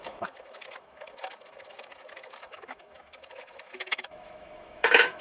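Scattered metallic clicks of a wrench working a hidden turbocharger mounting nut, then a single louder metal clank about five seconds in.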